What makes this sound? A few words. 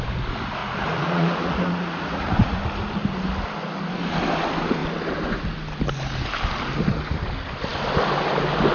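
motor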